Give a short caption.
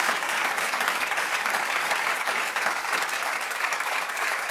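A roomful of people applauding steadily.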